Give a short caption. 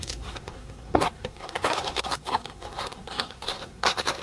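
Small knife blade cutting down into layered Kaizen foam along a traced outline: quiet, irregular scratching and crackling, with a couple of sharper clicks.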